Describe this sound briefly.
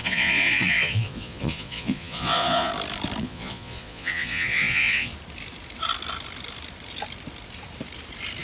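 Handling noise from a quadcopter's frame and wiring being moved about by hand: light clicks and rattles.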